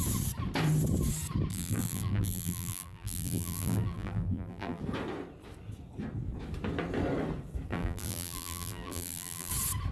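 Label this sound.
paint sprayer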